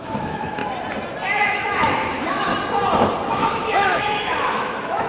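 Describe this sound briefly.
Several people shouting over one another in a large echoing sports hall, with a few dull thuds of kicks and punches landing on gloves and pads.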